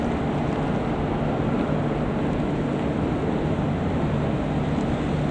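Steady, even rumble of distant jet airliner engines across the airfield, with no distinct events.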